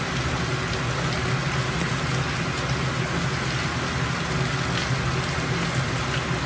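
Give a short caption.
Steady rushing water noise with a faint low hum underneath.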